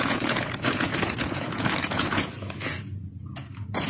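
Flour being tipped out of a cut-open paper packet onto a steel tray. The paper packet crinkles and rustles in a quick run of ticks and crackles that thins out after about three seconds, with a short flurry again near the end.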